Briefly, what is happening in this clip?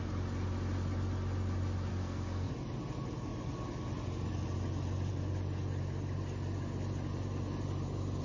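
A tractor-driven wheat thresher running at full work: a steady, heavy engine drone under the rushing whir of the threshing drum and blower.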